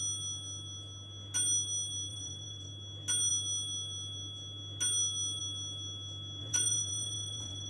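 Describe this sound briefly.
Antique wall clock striking twelve on a bell.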